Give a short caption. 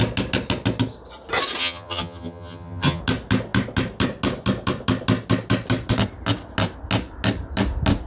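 Steel Proteco hammer tapping a thin tin plate held against a steel anvil, flattening the plate's bent edges.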